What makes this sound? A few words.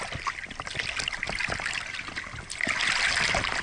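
water splashing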